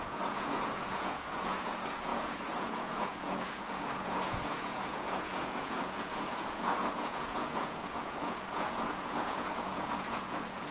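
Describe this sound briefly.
Heavy rain falling steadily as a dense, even hiss, with a few brief low thumps scattered through it.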